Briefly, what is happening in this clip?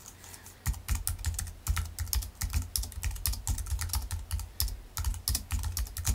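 Typing on a computer keyboard: quick runs of key clicks.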